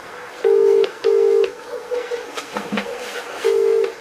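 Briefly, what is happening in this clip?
British-style telephone ringing tone from a mobile phone's speaker.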